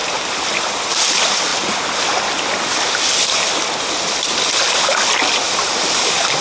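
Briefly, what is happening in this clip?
A river's flowing water hissing and rushing, with gusts of wind buffeting the microphone now and then. In the latter part, short crackling rustles of tall grass being pushed aside.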